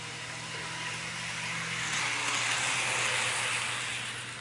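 N gauge model of a two-car Kintetsu 1252 series electric train running past on the track, its motor and wheels whirring. The whirr swells to a peak about three seconds in as the train passes close, then fades as it runs away, over a steady low hum.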